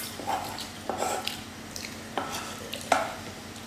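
A metal fork scraping and tapping leftover food together on a wooden cutting board: a few short separate scrapes, with a sharper knock about three seconds in.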